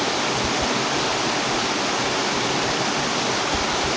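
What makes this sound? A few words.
stream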